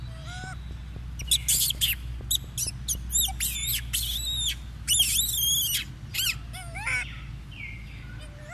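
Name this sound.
monkey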